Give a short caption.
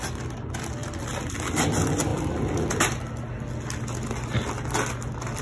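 Tissue paper and a paper gift bag rustling and crinkling as a present is pulled out and unwrapped.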